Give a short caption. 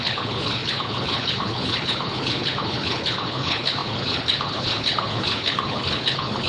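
Paper cup making machine running at high speed: a steady, rapid mechanical clatter of closely spaced clicks from its forming and feeding stations.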